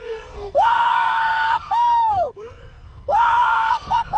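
A man whooping in excitement: a run of long, high shouts, each sliding up, holding, then dropping away at the end, with a couple of short yelps between them.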